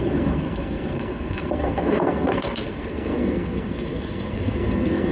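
Steady rain falling, with a brief cluster of sharp clicks and knocks about one and a half to two and a half seconds in.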